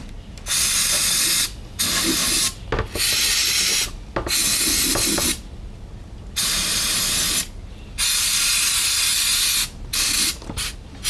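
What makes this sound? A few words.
aerosol spray can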